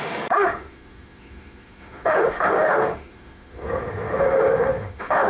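A dog barking: separate short barks about half a second in, twice around the middle and once near the end, with a longer drawn-out pitched call between them.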